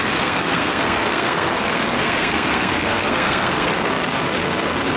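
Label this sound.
wind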